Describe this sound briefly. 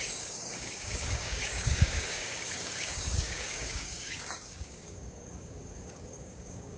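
Outdoor ambience with an insect calling.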